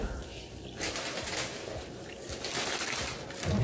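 Water pouring from a plastic bottle into a plastic bowl of ground wakame flakes, splashing and growing louder toward the end. Just before the end there is a short knock as the bottle is set down on the counter.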